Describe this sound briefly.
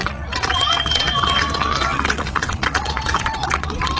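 Players and spectators shouting and calling across an outdoor soccer field during play, including several drawn-out calls, over a constant low rumble.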